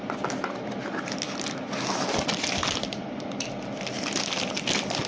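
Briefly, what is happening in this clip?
Cardboard boxes and packaging of compression horn drivers being handled and opened: rustling and scraping.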